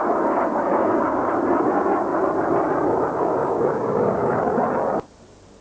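Loud, steady jet engine noise from a delta-wing jet fighter flying past in an air display, cut off suddenly about five seconds in.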